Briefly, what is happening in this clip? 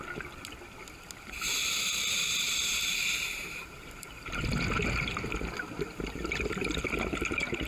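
Scuba diver breathing through a regulator, heard underwater through the camera housing.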